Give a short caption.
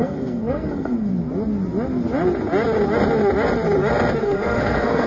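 Superbike engines revved hard on the stand.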